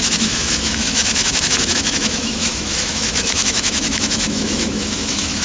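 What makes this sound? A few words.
dry grass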